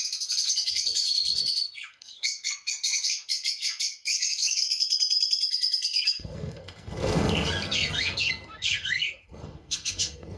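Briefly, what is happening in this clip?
A flock of budgerigars chattering and warbling in long, busy stretches.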